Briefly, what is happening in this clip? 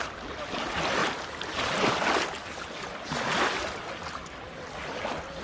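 Small sea waves washing in and out over a beach of small shells and shell grit at the water's edge.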